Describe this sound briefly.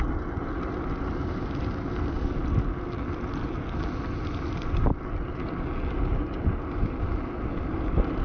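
Wind rushing over the microphone of a moving bicycle, with steady tyre and road noise from riding along a paved road.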